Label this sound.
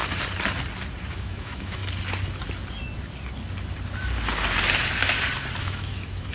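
wild boar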